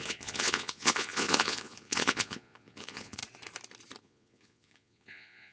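Wrapper of a Yu-Gi-Oh booster pack crinkling as it is opened and handled: a run of rapid crackles that stops about four seconds in.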